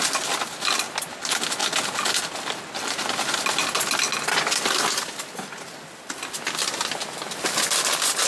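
Crinkly plastic snack bag rustling as crisp fried rice crackers (arare) pour and clatter into a wooden bowl, then the bag crackles again in a second burst as it is handled and folded, dying away near the end.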